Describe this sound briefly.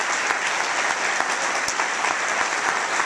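Audience applauding steadily, welcoming a speaker to the stage. It is a dense, even patter of many hands clapping that holds for the whole span.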